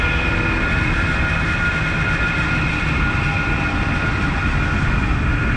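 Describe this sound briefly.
1976 Suzuki GT185's two-stroke twin engine running under way.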